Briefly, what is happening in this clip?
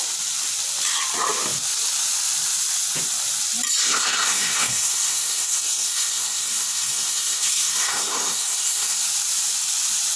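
Small pieces of dough deep-frying in hot oil with a steady sizzle, stirred several times with a slotted metal spatula that scrapes and knocks against the metal pot.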